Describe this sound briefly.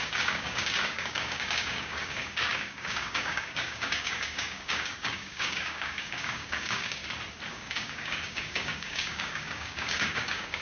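A cloth rubbing back and forth over a whiteboard, wiping off marker writing: a continuous hissing scrub made of quick strokes, with a few brief pauses.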